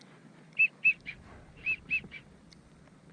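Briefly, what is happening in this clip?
Wigeon whistles: short, clear rising-and-falling whistles, mostly in twos and threes, repeated throughout.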